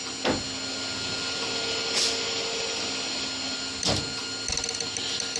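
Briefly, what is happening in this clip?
Off-camera handling of small objects over a steady low hum: three separate soft knocks.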